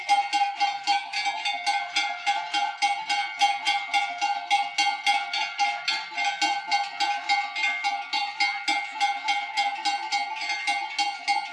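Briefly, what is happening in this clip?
Large cowbells hung on walking cows, clanging over and over in time with their steps, with one strong ringing pitch sounding throughout.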